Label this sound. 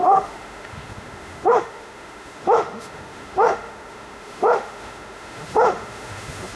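dog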